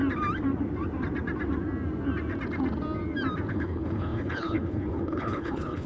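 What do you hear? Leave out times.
Many birds honking and calling together, overlapping wavering calls over a steady low background rumble.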